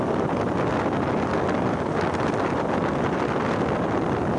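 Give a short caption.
Steady rush of wind over the microphone mixed with the running noise of a small open vehicle on the move, with no breaks or changes.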